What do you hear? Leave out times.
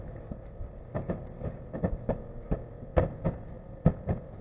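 Aerial fireworks shells bursting: many sharp bangs in quick, irregular succession, some much louder than others.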